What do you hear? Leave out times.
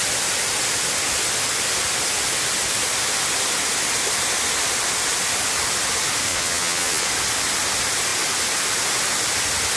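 Mountain waterfall cascading over rock: a steady rush of water.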